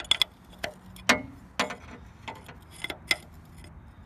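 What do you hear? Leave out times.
Steel wrench clinking on a double-nutted stud at an engine's motor mount as the stud is turned out.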